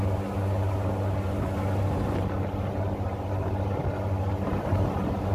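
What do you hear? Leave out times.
A boat's engine running steadily, a deep, even hum that holds the same pitch throughout.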